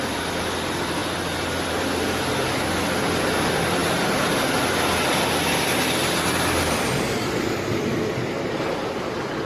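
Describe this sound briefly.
Class 156 Sprinter diesel multiple unit pulling away from the platform.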